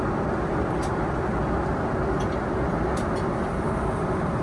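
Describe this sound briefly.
Steady cabin noise of a Boeing 777 in cruise flight, an even rush of engine and airflow noise, with a few faint clinks of tableware.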